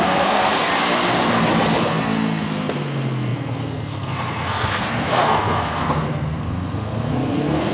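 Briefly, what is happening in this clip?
Rally car engine revving hard and easing off several times as the car is driven at speed through corners on a wet road, over a steady hiss.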